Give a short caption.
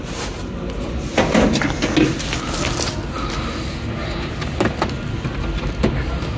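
Knocks, clicks and rattles of a plastic pet carrier and its grille door being handled, a handful of short sharp hits at uneven intervals.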